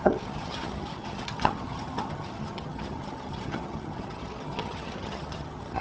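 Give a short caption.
Ivy stems cracking and snapping, with leaves rustling, as an overgrown ivy climber is pulled off a wall by hand.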